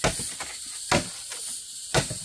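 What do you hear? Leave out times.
Machete blade chopping at a green bamboo pole.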